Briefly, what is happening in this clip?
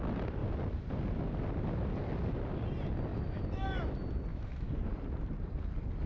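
Wind rushing over a helmet-mounted action camera's microphone as a mountain bike is ridden fast down a dry dirt trail, with the bike rattling and clattering over the rough ground.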